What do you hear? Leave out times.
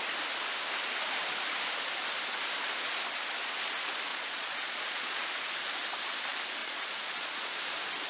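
Waterfall splashing down over rock ledges: a loud, steady rush of falling water.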